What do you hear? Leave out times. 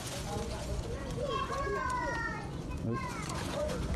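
Leaves and twigs of a lychee tree rustling and crackling as hands push through the branches.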